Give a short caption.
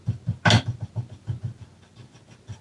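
A watercolour brush being handled at the water pot and palette: a run of light taps and clicks.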